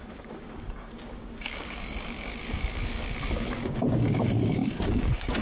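Electric mountain bike rolling over a rough trail, heard from a chest-mounted camera: steady tyre and ground rumble with wind hiss, and a few sharp knocks and rattles from the bike near the end.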